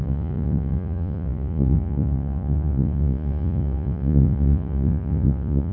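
Wind buffeting the microphone in uneven gusts, over a faint steady hum from the large container ship's engines and machinery as it sails past.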